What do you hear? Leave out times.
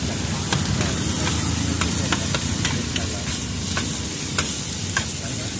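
Noodles, bean sprouts and greens sizzling on a large flat frying pan as they are stir-fried, with many quick clicks and scrapes of a metal spatula against the pan.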